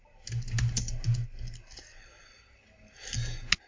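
Computer keyboard and mouse clicks: a run of clicks about half a second to one and a half seconds in, and another short run near the end.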